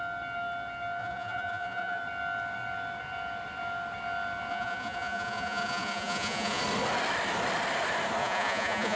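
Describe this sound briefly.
Japanese railway level-crossing warning bell ringing steadily in a pulsing two-tone ding.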